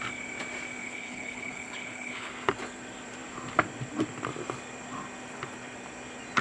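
Insects calling outdoors: a steady high-pitched drone throughout, and a second, lower insect tone that stops about two seconds in. A few sharp clicks or taps sound over it, the loudest about two and a half seconds in, about three and a half seconds in and near the end.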